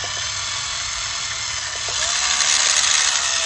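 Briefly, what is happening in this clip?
Homemade remote-control model tractor's electric drive motor and gearbox whining as it drives up a sand pile.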